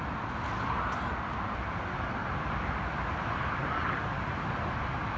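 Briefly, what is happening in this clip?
Steady hum of distant road traffic, an even wash of noise with no distinct events.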